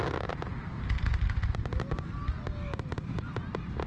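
Aerial fireworks crackling: a dense, irregular run of sharp pops, several a second, over a low rumble.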